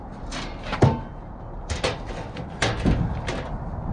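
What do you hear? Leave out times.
Sheet of aluminum being handled and fitted against an RV's basement box, knocking and clattering in a series of sharp clangs.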